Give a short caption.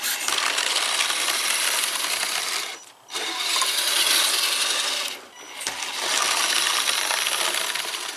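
Axial SCX10 RC crawler's electric motor and gear drivetrain whining in repeated bursts of throttle while its 3D-printed plow blade pushes and scrapes snow.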